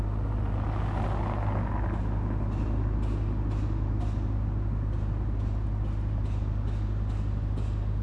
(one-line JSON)
{"title": "Berlin: Vermessungspunkt Friedel- / Pflügerstraße - Klangvermessung Kreuzkölln ::: 27.11.2013 ::: 13:22", "date": "2013-11-27 13:22:00", "latitude": "52.49", "longitude": "13.43", "altitude": "40", "timezone": "Europe/Berlin"}